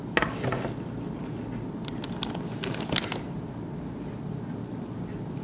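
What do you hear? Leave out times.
A knife sawing through crisp, sugar-glazed baked puff pastry sheets for mille-feuille.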